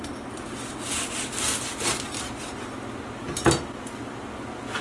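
Chef's knife sawing through the crisp crust of a deep-fried pork egg roll on a plastic cutting board: a few crunchy rasping strokes, then a sharp knock as the knife is set down on the board.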